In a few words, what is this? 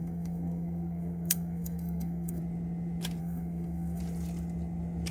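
twigs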